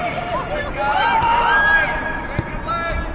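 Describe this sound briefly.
Players' voices shouting and calling across an outdoor football pitch, with pitch-side ambience and a couple of faint thuds of the ball being kicked.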